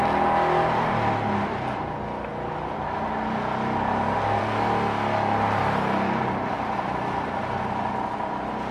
In the Park, Sound from the construction site
Zoom H2n MS+ XY